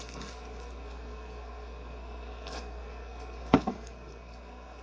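Soft wet eating sounds over a steady low room hum, with one sharp knock about three and a half seconds in.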